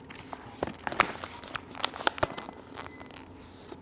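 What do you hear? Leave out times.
A run of scattered sharp clicks and taps with light crinkling between them.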